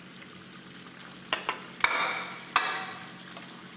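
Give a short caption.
Metal kitchen tongs ticking lightly against a plate while serving sauced spaghetti.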